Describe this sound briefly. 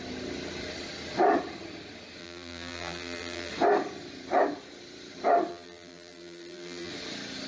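Caucasian Shepherd dog barking, about twenty barks in all.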